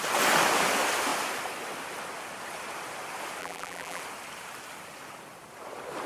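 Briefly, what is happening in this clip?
Ocean waves washing in and out.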